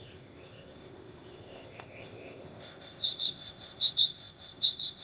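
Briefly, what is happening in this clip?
A cinereous tit (gelatik batu) singing.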